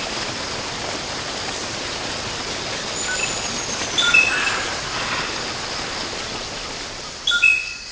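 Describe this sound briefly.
Steady rush of a flowing stream over rocks, with wild birds calling over it.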